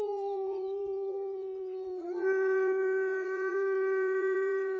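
Wolf howling: one long howl held on a nearly steady note, growing louder and fuller about two seconds in.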